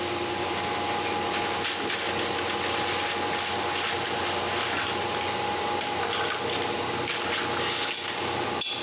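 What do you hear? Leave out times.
Nelmor G1012M1 plastics granulator running, its three-blade rotor cutting plastic against the bed knives: a dense clatter of chopped pieces over the steady hum of the drive.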